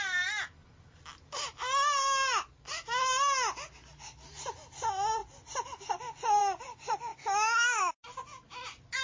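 A baby crying: a long steady wail that stops abruptly under a second in, then a run of short rising-and-falling cries with gaps between them, before the steady wail cuts back in near the end.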